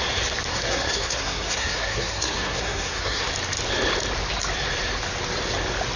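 A shallow creek trickling steadily, with a few faint clicks from a steel knife cutting into a cattail drill spindle.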